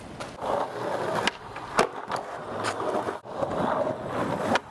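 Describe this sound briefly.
Skateboard wheels rolling on concrete and asphalt, broken again and again by sharp wooden clacks of the board popping, hitting and landing.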